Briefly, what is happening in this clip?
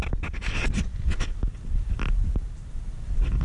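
Handling noise of a handheld camera being carried: rubbing and scraping on the microphone, with a rumble and irregular knocks and bumps.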